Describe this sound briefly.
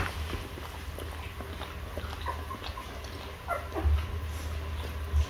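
Mother dog licking and cleaning her newborn puppies: wet licking and smacking with small clicks, and a few soft low thumps.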